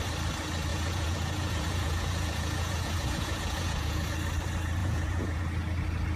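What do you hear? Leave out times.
A car engine idling steadily in a low, even hum.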